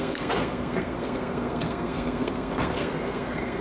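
A person chewing a bite of a cream-cheese-filled macaron, faint, with a few small scattered clicks.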